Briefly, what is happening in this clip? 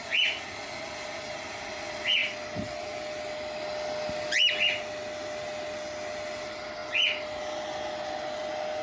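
Hair dryer blowing steadily with a constant hum, drying a cockatiel after its bath, while the cockatiel gives short chirps.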